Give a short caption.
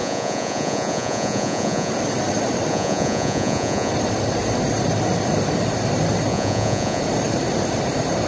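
MSR WhisperLite International liquid-fuel stove burning steadily under a BRS far-infrared heater attachment, giving a continuous rushing burner noise.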